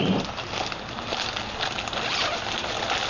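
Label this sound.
footsteps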